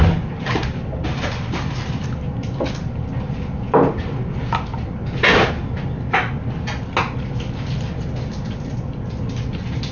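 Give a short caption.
Disposable chopsticks clicking and tapping against a foam takeaway box of sushi as pieces are picked up, with about half a dozen sharper knocks scattered through.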